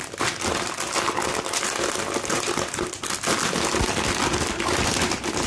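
Clear plastic packaging of a diamond painting kit crinkling and crackling as it is handled, a dense run of small crackles.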